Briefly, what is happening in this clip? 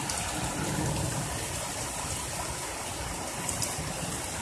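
Storm runoff flowing down a flooded street as a steady watery rush, with rain falling and a few scattered high ticks.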